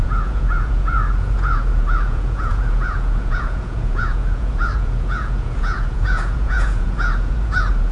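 A bird calling the same short note over and over, evenly about two times a second.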